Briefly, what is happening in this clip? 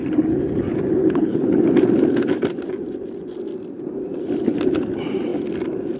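Wheels of a Y Glider Deluxe three-wheeled kids' kick scooter rolling over cracked asphalt: a steady rough rumble that swells and eases, with scattered sharp clicks and ticks as the wheels cross the cracks.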